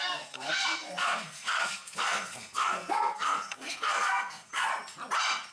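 Small dogs barking repeatedly, about two sharp barks a second.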